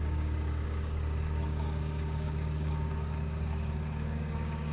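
Heavy construction machine's engine idling steadily, a loud low hum.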